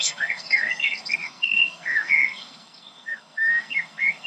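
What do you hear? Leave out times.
Songbirds singing.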